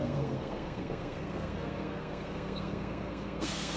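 Karosa B951E city bus heard from on board, slowing as a falling whine dies away, then its diesel engine idling steadily at a standstill. About three and a half seconds in comes a sudden loud hiss of compressed air released by the bus's air system.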